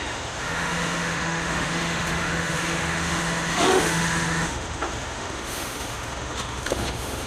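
Flatbed car carrier's winch motor running with a steady hum, pulling a non-running Chevrolet Tahoe up the loading bed; a brief louder noise comes near the end of the pull, and the winch stops after about four seconds, followed by a few light clicks.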